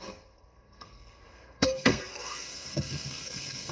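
Kitchen sink tap running water while dishes are washed, with two sharp clatters of dishware about two seconds in and a few lighter knocks after.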